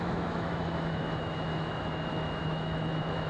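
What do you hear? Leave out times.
A model plane's motor and propeller run steadily with a high whine over the rush of passing air, heard from the onboard camera.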